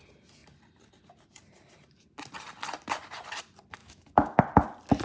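Kitchen containers and utensils being handled: a scraping rustle about halfway through, then four sharp knocks in quick succession near the end, which are the loudest sounds.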